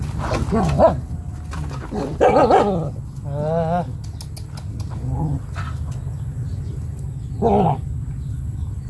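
Several dogs barking and growling in short outbursts as they crowd a shared food bowl, with one wavering whine about three seconds in, over a steady low hum.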